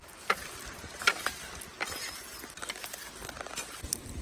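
Scattered light clicks and taps of food preparation as fresh cream goes into soya chaap, over a faint low rumble.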